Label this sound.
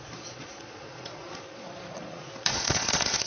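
MIG welder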